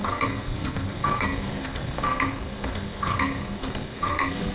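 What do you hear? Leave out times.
Mechanical clock ticking steadily and evenly.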